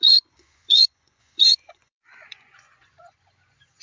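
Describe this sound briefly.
Gray francolin calling.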